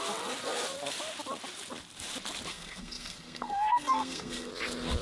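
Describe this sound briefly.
A flock of chickens clucking, with many short, overlapping calls.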